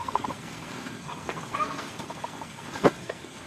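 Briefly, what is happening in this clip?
Chickens clucking in a run of short repeated calls, over the scratchy back-and-forth strokes of a broom sweeping bare dirt.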